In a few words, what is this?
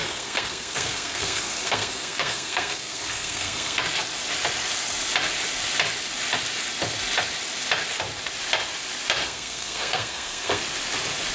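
griddle chopping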